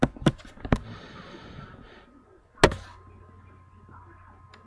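Handling noise on the webcam: three quick sharp knocks with a rustling scrape between them, then one loud knock a little before halfway.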